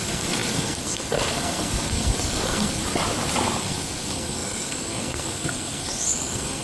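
Steady outdoor background hiss with a constant high-pitched tone over it, a few faint clicks, and one short rising chirp about six seconds in.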